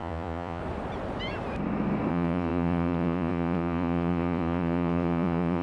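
Wind blowing, with a brief series of bird chirps about a second in. Then, about two seconds in, a boat's engine takes over, running with a steady drone over the wash of water.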